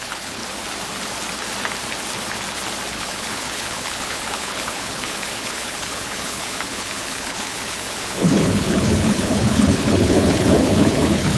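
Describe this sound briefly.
Steady rain falling, an even hiss.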